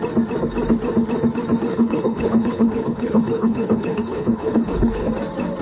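Pfaff Expression 710 computerized sewing machine running steadily, stitching out a lettered name with a quick, even stitch-by-stitch rhythm.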